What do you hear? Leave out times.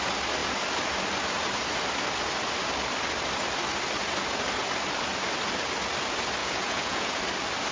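Steady, loud rushing noise, even and unbroken, that covers everything else.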